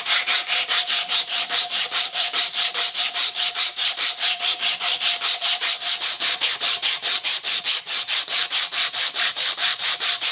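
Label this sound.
sandpaper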